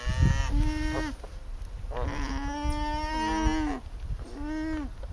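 Alpacas humming: several short hums and one long hum about one and a half seconds in, each held on a steady pitch and dropping at the end. This is the humming an alpaca mother makes to her newborn cria.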